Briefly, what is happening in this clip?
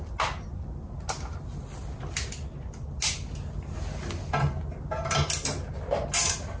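Hand ratchet and sockets working bolts out of a Wheel Horse tractor frame: scattered metal clicks and clinks.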